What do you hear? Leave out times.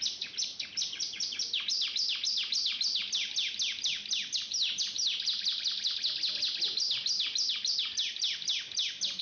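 Domestic canary singing a long rolling trill of rapid, high repeated notes.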